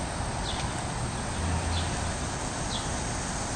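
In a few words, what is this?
wind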